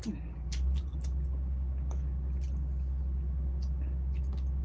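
Eating at a table: scattered light clicks of a fork on a plate and chewing. A steady low hum sets in about a second in and runs under them, louder than the eating.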